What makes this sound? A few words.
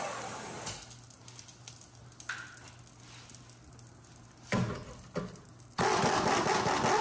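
impact wrench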